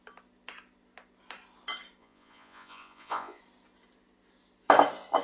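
A utensil clinking and knocking against a bowl or dish in a series of separate light strikes while a mixture is worked, with a sharp one about one and a half seconds in and two louder knocks close together near the end.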